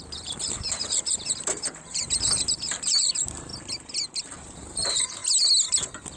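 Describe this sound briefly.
A flock of white-eyes chattering at a feeder, a dense run of rapid high twittering chirps with fluttering wings as birds land, jostle and take off.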